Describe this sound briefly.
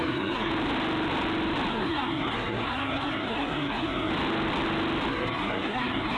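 An antique 1920s–early 1930s Jacobsen two-stroke engine running steadily at an even speed.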